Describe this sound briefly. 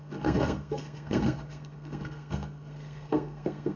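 Carbon-steel Mora Companion knife with a scandi grind whittling a pine block.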